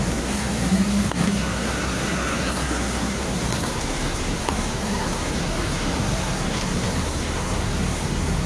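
Steady rain falling and pattering on wet paving, with scattered drips and a low steady hum underneath.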